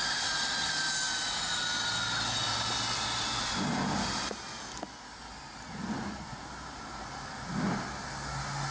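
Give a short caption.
BR Standard Class 5 steam locomotive 73129, with Caprotti valve gear, starting away.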